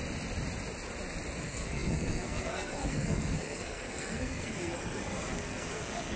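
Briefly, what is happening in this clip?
Wind rushing over a phone microphone in a steady noise, with brief snatches of people's voices a couple of times.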